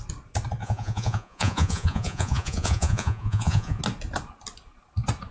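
Typing on a computer keyboard: a quick, uneven run of key clicks that stops about four and a half seconds in, followed by one last keystroke.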